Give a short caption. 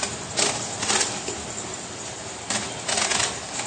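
Kitchen knife cutting through a brinjal (eggplant) and knocking on a wooden chopping board: several short cuts at irregular intervals.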